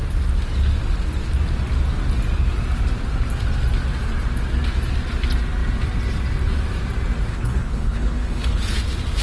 cologne, stadtgarten, park, weg strassenseite
stereofeldaufnahmen im september 07 mittags
project: klang raum garten/ sound in public spaces - in & outdoor nearfield recordings